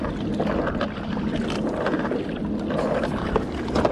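Steady wash of wind on the microphone and water lapping against a plastic kayak hull, with a few small clicks near the end as a clear plastic lure box is snapped shut.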